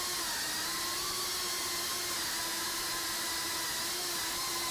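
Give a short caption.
FPV quadcopter's brushless motors and propellers whining at a steady throttle, heard from its onboard camera, over a loud rushing hiss. The pitch holds nearly level with small wavers.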